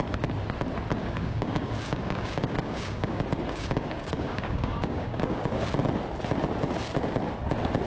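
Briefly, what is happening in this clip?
Strings of firecrackers going off nonstop, a dense, continuous rattle of loud bangs.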